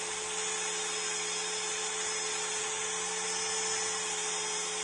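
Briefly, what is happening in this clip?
Electric motor running a green polishing wheel at a steady speed, a constant whine with a high hiss, as a steel screwdriver shaft is polished against the wheel.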